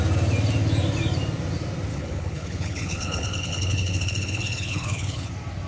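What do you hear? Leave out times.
Bajaj Pulsar 150's single-cylinder engine idling with a steady low rumble.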